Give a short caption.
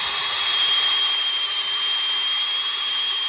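Power drill with a 13/32 in. twist bit drilling out a stripped M10 bolt hole in an aluminum T5 transmission case. It runs in about six spells with short stops between them, and its motor whine rises each time it starts up.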